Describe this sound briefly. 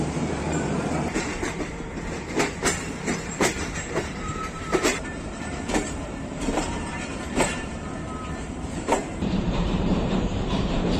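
Passenger train coach running on the rails, heard from inside the carriage.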